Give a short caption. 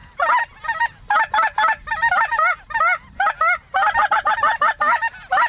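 A large flock of snow geese calling overhead.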